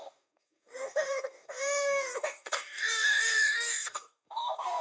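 A baby crying: two short cries, then three long drawn-out wails with brief breaths between them.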